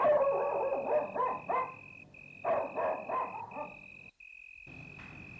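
Night ambience: a dog barking in two short bouts, over a steady high trill of crickets that breaks off briefly every second or so.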